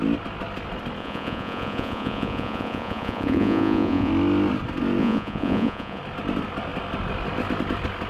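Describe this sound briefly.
Off-road motorcycle engine revving up and down as it rides a trail, the pitch rising and dropping again and again with gear changes and throttle, over a steady rumble and hiss.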